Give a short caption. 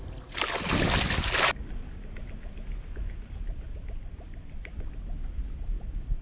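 Wind buffeting the microphone as a steady low rumble.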